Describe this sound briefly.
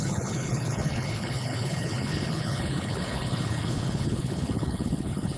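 Mil Mi-17 helicopter in flight, heard from on board: the rotor and turbine engines make a loud, steady drone.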